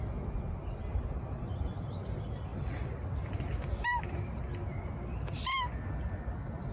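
Bengal cat giving two short, high meows, about a second and a half apart, the second a little longer than the first.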